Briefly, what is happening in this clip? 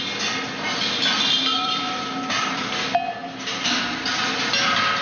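George Rhoads' 1974 Electric Ball Circus rolling-ball sculpture running: balls rattle along wire tracks and knock into its percussion pieces. The result is a continuous busy clatter, with short ringing tones at many different pitches.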